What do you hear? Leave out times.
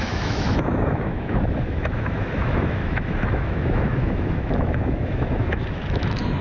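Whitewater rushing and splashing hard around a kayak running a steep creek rapid, loud and continuous.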